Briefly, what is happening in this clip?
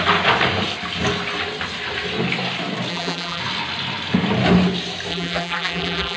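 Tap water running into a steel bowl in a stainless steel sink as pieces of fish are rinsed by hand, with splashing and a couple of knocks against the bowl.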